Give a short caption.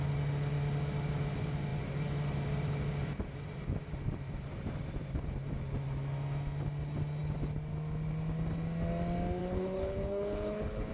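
Motorcycle engine heard from the riding bike, pulling steadily through the gears.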